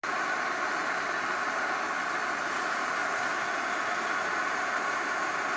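Steady hiss with a few faint, steady tones in it. It starts abruptly after a moment of silence, about a quarter of a second in.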